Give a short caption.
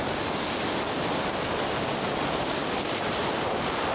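Steady loud rush of wind buffeting the microphone of a skier moving downhill, mixed with the hiss of skis sliding on groomed snow.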